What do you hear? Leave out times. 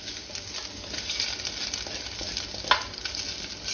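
Pasta shells stirred and scooped with a wooden spoon.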